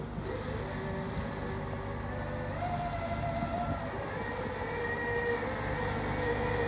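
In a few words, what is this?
weed harvester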